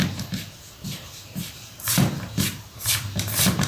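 Fingers rubbing and squeezing damp wheat flour in a steel bowl as water is worked in for dough: a string of soft, irregular rustles and pats, about a dozen in all.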